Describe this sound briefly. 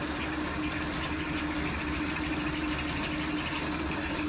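Large toolchanger 3D printer printing at high speed (up to 300 mm/s): its stepper motors buzz and whir in rapid, constantly changing moves as the print head darts back and forth, over a steady hum.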